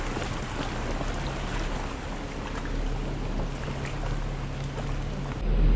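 Vehicle engine running at low speed as the tyres crunch over rock and splash through a shallow creek bed, a rushing noise of water and gravel over the engine hum. Near the end a louder low rumble comes in.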